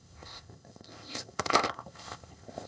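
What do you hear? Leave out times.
Handling noise from a cardboard box and a metal spring fidget ring: a quiet start.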